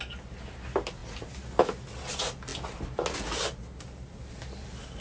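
Clothes hangers clicking against a wardrobe rail and garments rustling as clothes are taken down: two sharp clicks about a second apart, then two brief rustles.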